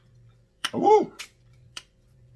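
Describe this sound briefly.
Close-miked mouth sounds of a person eating crab: a string of wet lip-smacking clicks while chewing.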